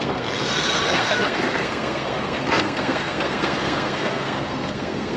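Sea water washing and lapping against the rocks of a boulder breakwater, a steady hiss.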